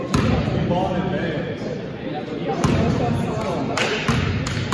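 A basketball free throw hitting the hoop about half a second in. Later the ball is bounced on the gym floor several times, about three bounces a second, in a large echoing gym.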